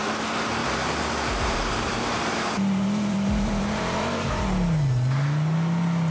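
Off-road engines revving hard at high, steady rpm, with a heavy rush of spinning tyres flinging mud. About two and a half seconds in it gives way to a buggy's engine held high, whose pitch then drops, rises briefly and falls again.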